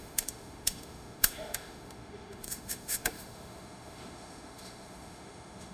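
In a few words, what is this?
valve fitting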